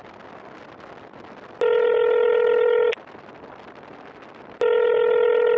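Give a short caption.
Telephone ringback tone.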